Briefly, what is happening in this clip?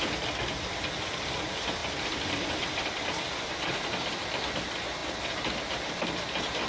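Heavy rain pouring down steadily, with a dense crackle of individual drops hitting close by.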